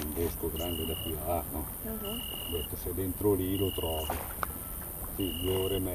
Parabiago, MI, Italia - Assiolo al Parco del Roccolo
Assiolo al ponte di Ravello con racconti dei partecipanti al WLD 2012
Province of Milan, Italy, 18 July 2012, 22:32